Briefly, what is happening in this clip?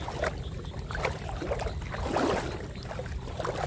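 Legs wading through shallow muddy water in a flooded rice paddy.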